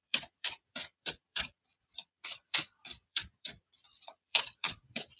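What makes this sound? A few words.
keyboard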